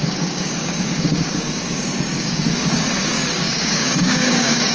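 Small quadcopter drone's propellers and motors whining in flight, a steady high whine that wavers up and down in pitch as it manoeuvres.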